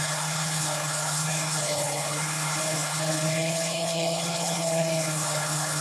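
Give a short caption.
Chainsaw in an Alaskan chainsaw mill running at steady high revs, ripping lengthwise through a cedar log. The engine note holds steady, dipping slightly in pitch now and then as the bar takes the load of the cut.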